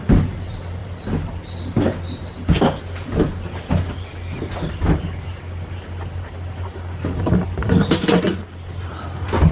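Footsteps and knocks on the floor of an empty trolleybus as a man walks off down the aisle, with a sharp knock about half a second in and a quick run of louder clatter near the end. A steady low hum runs underneath.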